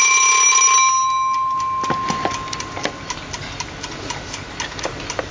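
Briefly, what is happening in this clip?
Mauthe ceramic kitchen wall clock: its timer knob is turned by hand with a scraping, clicking sound and the timer ticks.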